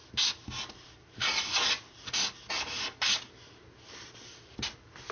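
Felt-tip marker squeaking and rubbing across paper in short strokes as the letters W-I-S-K are written, several strokes in the first few seconds, then fainter.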